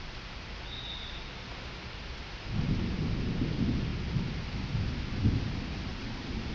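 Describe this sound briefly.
Heavy tropical downpour with a steady hiss of rain.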